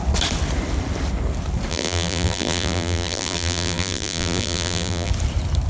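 Footsteps through woodland undergrowth: about half a dozen uneven crackling steps.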